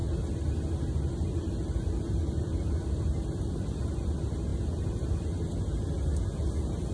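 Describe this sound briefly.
Cabin noise of a taxiing Boeing 737-800, its CFM56-7B turbofan engines at low taxi power: a steady low rumble with a faint steady hum heard through the fuselage.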